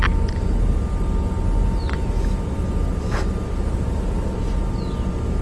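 Ambient sound-design drone: a deep, steady rumble with faint held high tones above it, crossed by a few short falling whistle-like tones and brief crackles.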